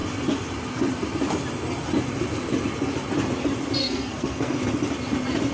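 Passenger train's LHB coaches rolling past, their wheels clicking over rail joints about twice a second over a steady rumble.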